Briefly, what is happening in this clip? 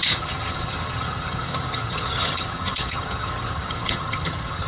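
Small hard-plastic clicks and snaps as the parts of a Transformers BotBots mini figure are turned and pressed into place by hand.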